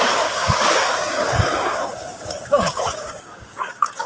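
A rush of splashing water, loudest at the start and fading away over about two and a half seconds, followed by a few faint knocks.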